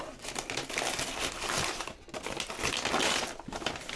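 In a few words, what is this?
paper wrapping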